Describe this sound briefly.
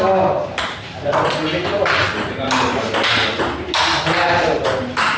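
Ping-pong ball striking paddles and the table in an irregular series of sharp clicks.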